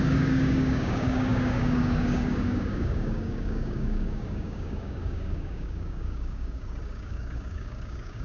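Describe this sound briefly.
A motor vehicle passing close by.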